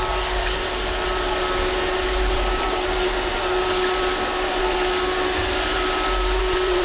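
Roomba robot vacuum running: a steady whir with a constant hum and a fainter, higher whine that comes and goes.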